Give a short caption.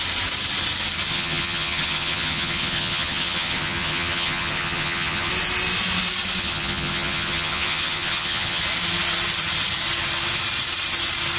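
Angle grinder with a 125-grit flap disc sanding rust off steel square tubing.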